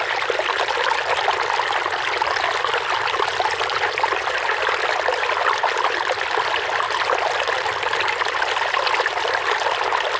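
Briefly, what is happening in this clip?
Water steadily trickling and splashing into a tub of fish, a constant run of small splashes without a break.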